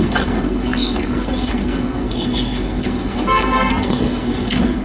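Hand-eating sounds: fingers working rice and curry in a steel plate and soft mouth clicks, over the steady hum of a running air conditioner. About three and a half seconds in comes a short horn toot.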